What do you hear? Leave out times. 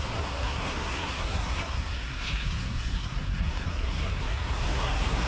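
Small waves washing up on a sandy beach, with wind buffeting the microphone in a steady low rumble.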